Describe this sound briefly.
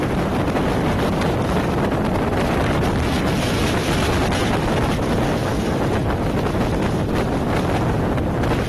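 Strong wind buffeting the microphone aboard a sailing yacht: a loud, steady rush of wind noise.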